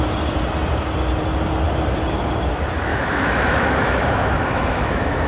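Boeing 747-8F's GEnx-2B67 turbofan engines being started, heard from a distance as a steady low rumble. A broad rushing hiss swells about two and a half seconds in and then eases off.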